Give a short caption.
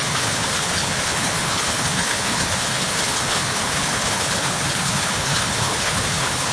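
Waterfall pouring steadily over rock ledges into a shallow pool: a constant, even rush of water, heaviest in its hissing upper range.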